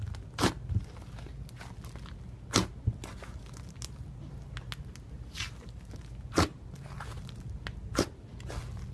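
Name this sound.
slime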